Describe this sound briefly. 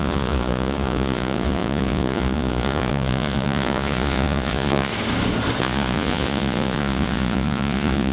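Four Winns H200 bowrider's Mercruiser 4.3-litre MPI V6 sterndrive running at speed on the water. Its note rises and falls in steps as the boat turns, with wind noise on the microphone over it.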